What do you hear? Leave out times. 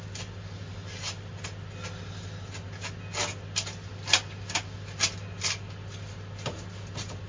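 A hand utensil mashing boiled azuki beans in a stainless steel bowl: irregular clicks and taps of metal on the bowl with some rubbing and scraping, over a steady low hum. The beans are a little too firm, so the mashing is slow going.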